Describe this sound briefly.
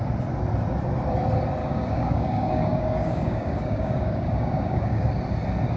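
Approaching GE diesel freight locomotives, a CN ES44DC and C44-9W, running with a steady low rumble that slowly grows louder as the train nears.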